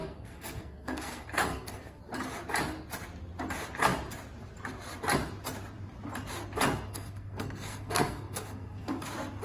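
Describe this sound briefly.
Growcoon hand dispenser being worked.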